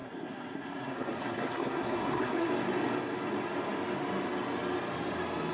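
Vintage film projector running, a steady mechanical whir of its motor and drive.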